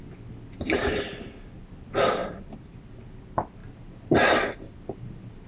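A man taking three quiet, deep breaths through the nose and mouth, each a short rush of air about half a second long, with a faint click between the second and third.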